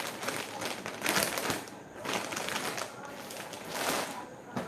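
Clear plastic packaging bag crinkling and rustling in irregular bursts as a folded garment is pulled out of it by hand.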